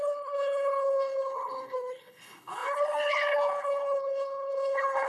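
Poodle howling: two long, drawn-out howls, the second starting nearly two and a half seconds in and wavering more near its middle and end.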